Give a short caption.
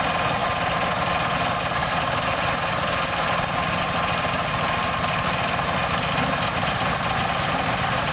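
Organic-waste chopper with twelve blades, driven by a single-cylinder diesel engine, running steadily while it shreds organic waste into compost.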